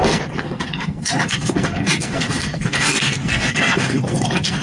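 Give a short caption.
Close-up eating sounds: a man chewing meat with his mouth open, with many short wet smacks and mouth clicks and audible breaths between bites.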